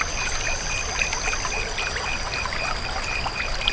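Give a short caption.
Night ambience of crickets chirping in a steady, even pulse over the wash of trickling water, with a higher insect trill coming and going in short bouts.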